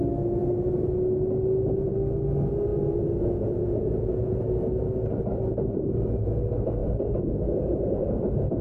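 Onboard running sound of a Kintetsu 5800 series electric train with Mitsubishi GTO-VVVF traction control. The inverter and traction motor whine rises slowly in pitch as the train accelerates, over a steady rumble of wheels on rail. The whine fades out a little past halfway, leaving the rumble.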